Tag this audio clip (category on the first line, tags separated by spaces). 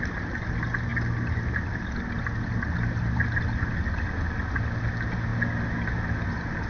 Soundscapes > Nature
field-recording weather-data Dendrophone